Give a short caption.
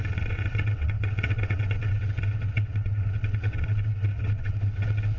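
Dirt-track race car engine running hard at racing speed, heard from inside the cockpit: a loud, steady drone.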